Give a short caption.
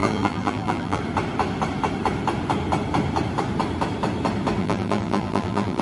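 Excavator-mounted pneumatic hammer chipping at compacted glacial till.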